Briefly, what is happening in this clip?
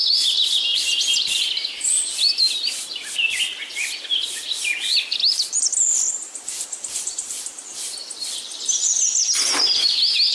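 Small birds chirping and twittering in short rising and falling calls.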